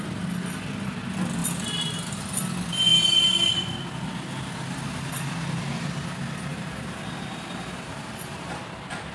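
Steady low background hum, with a few faint clicks and one short high-pitched tone about two and a half seconds in, the loudest sound.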